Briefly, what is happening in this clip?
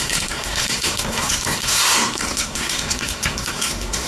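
Soroban beads clicking in rapid, uneven runs as fingers flick them up and down the rods during fast abacus calculation.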